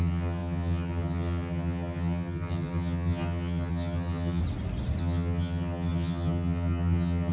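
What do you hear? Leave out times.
Steady low rumble of street traffic, with small birds chirping faintly and briefly throughout.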